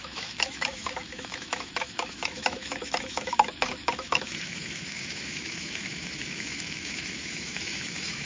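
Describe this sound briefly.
Sausages frying in a hot cast iron skillet on a gas camping stove. Faint crackles and scattered pops come first.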